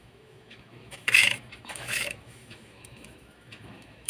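A spoon handling salt for a minced chicken cutlet mixture: two short scrapes, then a few light clicks near the end.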